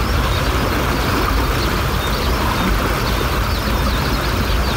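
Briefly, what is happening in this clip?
River water flowing with a steady, even rush, with faint high chirps scattered over it.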